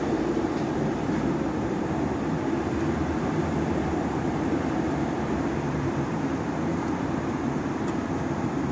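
Steady road traffic noise as cars, a taxi and a coach pass on a multi-lane road, an even wash of engine and tyre noise with a steady low hum under it.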